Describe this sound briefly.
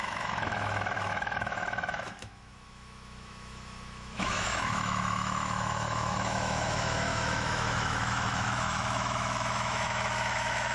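Reciprocating saw cutting through the steel top of a buried heating-oil tank, a loud, steady grinding rasp.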